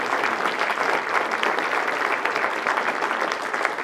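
Audience applauding steadily, a dense patter of many hands clapping at the end of a speech.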